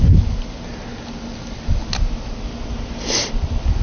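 Handling noise as a charger is plugged into a plastic power strip: a few low bumps, a sharp click about two seconds in, and a short rustle of cable a little past three seconds, over a low rumble.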